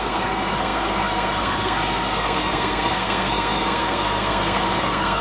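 Carpet-cleaning machine running with a steady hiss and low hum, unchanging in level.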